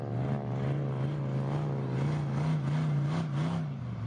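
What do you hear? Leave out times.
Monster truck engine running under throttle as the truck drives across a dirt field.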